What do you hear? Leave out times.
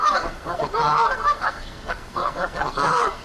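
Canada geese honking, a quick series of short calls.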